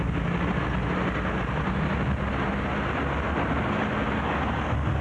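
Steady rumble of street traffic, with a low engine-like hum through the first half that then fades into the general noise.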